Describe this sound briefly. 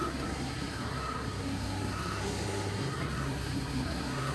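Engine of a self-propelled hydraulic boat trailer running steadily while the trailer moves a yacht.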